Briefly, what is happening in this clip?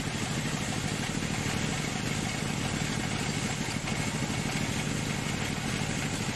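Band sawmill running steadily as a teak slab is fed through its blade: a constant machine drone under an even hiss of sawing.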